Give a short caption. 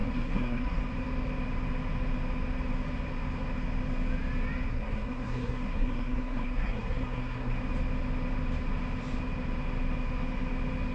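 Siemens Combino tram heard from the driver's cab: a steady electrical hum of several fixed tones over a low running rumble.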